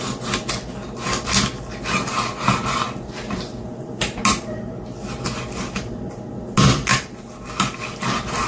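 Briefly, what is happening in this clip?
Kitchen knife chopping on a wooden cutting board.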